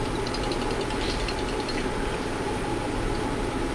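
Steady low background noise with no distinct event, and a few faint high flecks in the first second and a half.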